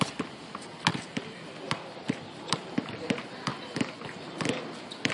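A basketball being dribbled on an asphalt court: a string of sharp, uneven bounces, about two or three a second.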